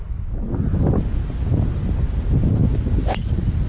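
A single sharp crack of a golf club striking the ball off the tee, about three seconds in, over a low rumble of wind on the microphone.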